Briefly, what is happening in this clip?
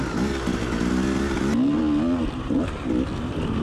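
Dirt bike engines revving on a trail, the pitch rising and falling with the throttle.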